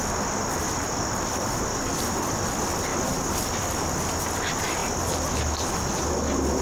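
Steady high-pitched trilling of insects in the background, with no break, over a faint hiss of outdoor air.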